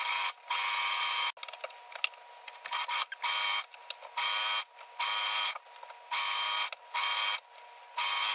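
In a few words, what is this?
sewing machine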